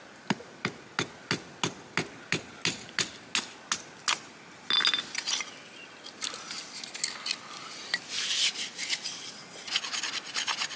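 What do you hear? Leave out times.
Stone tools working wood by hand.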